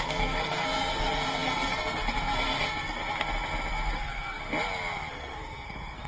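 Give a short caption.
Dirt bike engine revving up and down as it rides.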